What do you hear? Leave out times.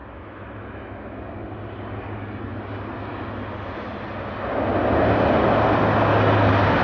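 Dash 8 Q400 turboprop airliner landing and rolling out, its twin turboprop engines and propellers running.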